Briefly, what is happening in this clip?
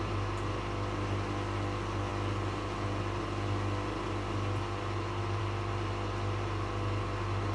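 Bush WMNB712EW washing machine's drain pump running steadily with a deep mains hum, pumping out the rinse water.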